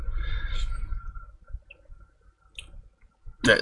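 A pause in a man's talk, filled with faint room tone and a few small, faint clicks. His voice starts again near the end.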